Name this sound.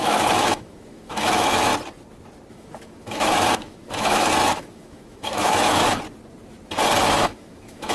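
sewing machine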